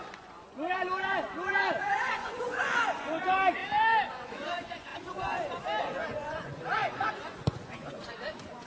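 Men's voices shouting and calling to one another during play on a small-sided football pitch, well below commentary level. A single sharp knock sounds about seven and a half seconds in.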